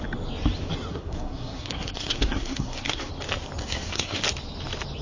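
Paper rustling and crinkling as a folded sheet is handled and opened, a run of crisp crackles through the middle, over a low steady hum.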